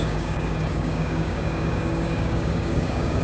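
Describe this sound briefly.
RC hydraulic excavator running as it digs: a steady mechanical hum from its pump and motor, with a whine that wavers slightly in pitch as the arm works.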